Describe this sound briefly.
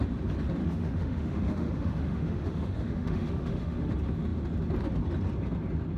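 A Ravenglass & Eskdale Railway carriage on the 15-inch-gauge line, heard from inside as it runs along the track. The wheels on the rails give a steady low rumble, with a few sharp clicks now and then.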